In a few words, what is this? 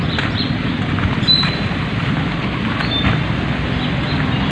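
traffic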